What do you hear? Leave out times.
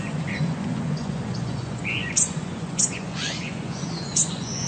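Birdsong.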